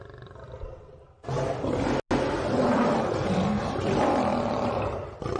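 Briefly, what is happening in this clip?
Lion roaring and growling, loud, in a string of long roars separated by short breaks.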